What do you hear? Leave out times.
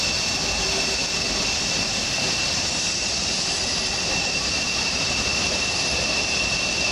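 Freight cars rolling around a sharp curve, their wheel flanges squealing in a steady high-pitched tone over the rumble of the wheels on the rails.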